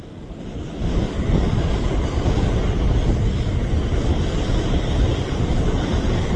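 Canister gas stove burning under a pot: a steady hiss that grows louder about a second in, with wind rumbling on the microphone underneath.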